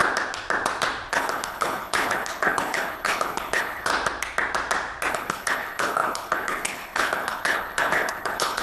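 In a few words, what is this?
clicking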